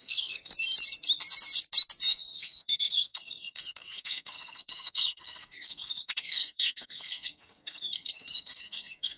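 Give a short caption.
A male jongkangan coklat (cingcoang cokelat) singing in a cage: a long, rapid, high-pitched run of varied rolling and fluting notes.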